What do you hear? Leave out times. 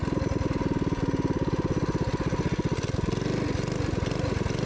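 Harbor Freight Predator single-cylinder engine on a torque-converter mini bike running hard under way, its pitch rising and falling several times as the throttle is opened and eased off.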